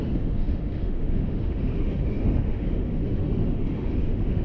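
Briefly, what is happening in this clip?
Wind buffeting a handheld action camera's microphone in paraglider flight: a steady, deep rush of airflow noise with no breaks.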